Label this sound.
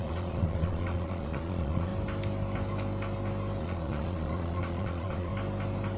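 ticking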